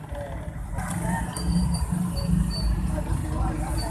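Road traffic heard from inside a vehicle: a low steady engine rumble from slow-moving cars and motorcycles, with a few short high beeps about two seconds in.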